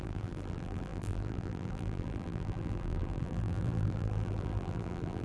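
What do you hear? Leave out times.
Car driving on a highway, heard from inside the cabin.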